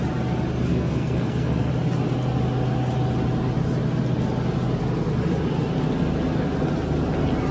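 A shopping cart being pushed and rolling over a supermarket floor, over a steady low hum from the store's refrigerated cases.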